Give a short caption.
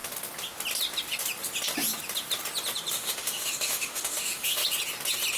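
A flock of American goldfinches twittering: many overlapping runs of quick, high chirps, with wing flutters as birds land on and leave the feeders.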